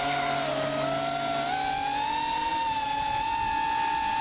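FPV racing drone's electric motors and propellers whining, heard from the camera on the drone itself. The pitch rises over the first two seconds as it climbs, then holds steady.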